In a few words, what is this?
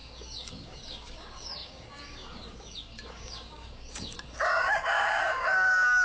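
rooster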